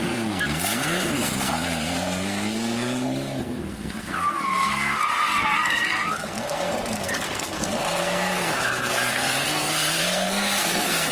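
Ford Escort Cosworth rally car's engine revving up and down hard as the car slides sideways through a tight bend, with tyres squealing from about four to six seconds in.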